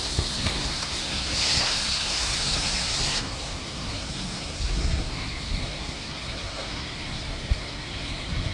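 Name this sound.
frying food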